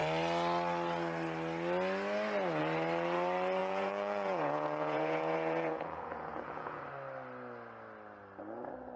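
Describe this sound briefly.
Audi S3 8V's turbocharged 2.0-litre four-cylinder running through an Armytrix valve-controlled exhaust, revved again and again, its pitch climbing and falling back.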